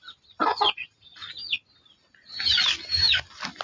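Short, falling chirps of small birds, several in a row, mixed with the rustling of leafy stalks as goats nose and tug at them.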